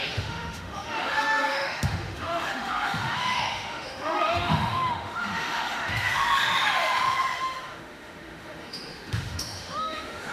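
Volleyball rally: a handful of dull thumps of the ball being hit and landing, under a near-constant stream of overlapping high-pitched girls' voices shouting and calling. The voices drop away briefly near the end.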